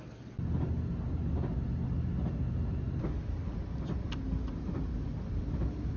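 Steady low rumble of a diesel express train running, heard from inside the passenger carriage. It starts abruptly about half a second in, after a quieter stretch.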